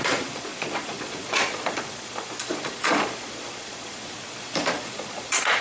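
Cable plugs being pulled out of the rear ports of a desktop computer: several sharp clicks and knocks about a second or so apart, with a quicker cluster near the end.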